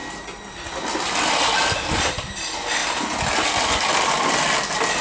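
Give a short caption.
Small electric drive motors of a beetleweight combat robot whirring as it drives around on tiles, with clicks and clatter. It goes in surges that rise and fall.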